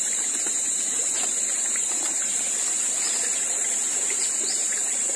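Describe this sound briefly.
River and forest ambience: water flowing and trickling under a steady high-pitched buzz.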